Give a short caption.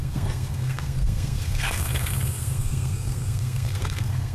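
Spinning reel being cranked through a lure retrieve: a steady low hum with scattered sharp clicks, with braided line fouling the reel's line roller bearing.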